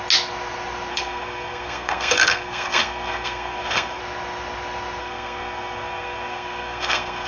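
A sharp snap as snippers cut through a round wooden toothpick, followed by a few quieter clicks, knocks and rustles of small wooden pieces and tools being handled on a workbench.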